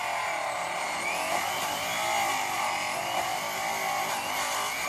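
High-speed handheld rotary polisher running with its buffing wheel pressed against an aluminum truck wheel, doing the initial cut with brown Tripoli compound. A steady high whine over hiss, its pitch wavering slightly as the load on the wheel changes.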